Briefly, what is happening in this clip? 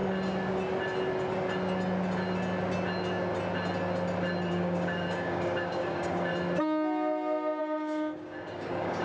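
NJ Transit ALP-45DP locomotive arriving under diesel power with its engine drone steady.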